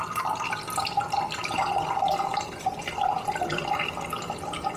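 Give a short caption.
Ginger-lemon liquid poured from a glass measuring jug through a stainless steel funnel strainer into a plastic bottle.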